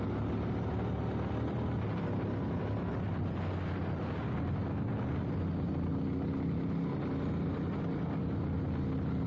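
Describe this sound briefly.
Royal Enfield 650 parallel-twin engine running under way, heard from the rider's seat over wind rush, its note rising and easing back several times as the throttle and speed change.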